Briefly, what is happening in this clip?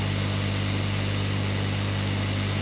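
Hot air rework station blowing: a steady motor hum under a rush of hot air, used to desolder a shorted, burnt MOSFET from a laptop motherboard.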